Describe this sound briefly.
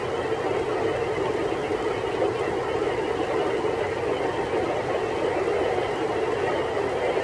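Heavy tropical downpour, a steady loud hiss of rain drumming on a tarp canopy overhead.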